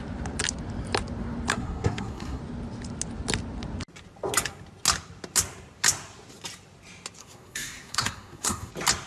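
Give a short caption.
Crunchy slime pressed with a wire masher, crunching and crackling in dense bursts.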